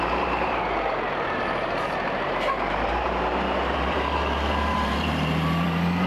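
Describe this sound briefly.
Peterbilt 320 automated side-loader garbage truck working its hydraulic arm to dump a cart.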